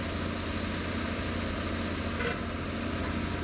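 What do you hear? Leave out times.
Heavy diesel engine of the piling rig running steadily at a constant speed with a deep, even hum.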